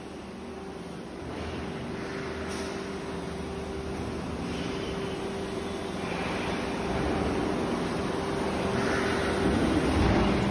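Vacuum lifter's pump and factory machinery running with a steady hum and hiss that grows louder. A short thump about nine and a half seconds in is the loudest moment.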